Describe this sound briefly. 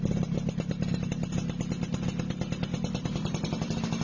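Suzuki Crystal's two-stroke 110 cc single running on its stand through a BPAZZ aftermarket racing exhaust, with a rapid, even popping beat from the exhaust.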